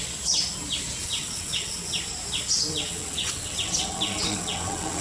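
A small bird chirping in a rapid series of short, high, falling notes, about four a second, over a steady low background rumble.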